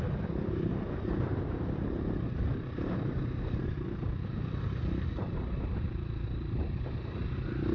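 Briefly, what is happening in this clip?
KTM 350 EXC-F's single-cylinder four-stroke engine running under way on a dirt bike, its pitch rising and falling again and again as the throttle is opened and closed.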